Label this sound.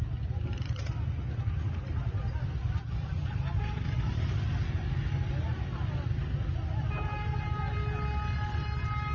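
car horn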